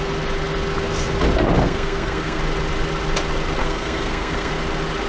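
A van's front door slams shut about one and a half seconds in, over the steady hum of the van's engine idling. A light click follows a couple of seconds later.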